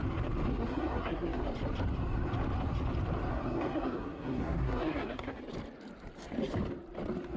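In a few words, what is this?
mountain bike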